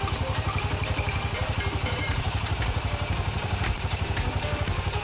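An engine idling steadily, with a low rumble and a fast, even pulse.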